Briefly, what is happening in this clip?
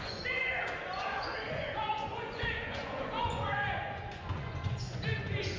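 Voices calling out during an indoor basketball game, with a basketball bouncing on the court, echoing in a large gym.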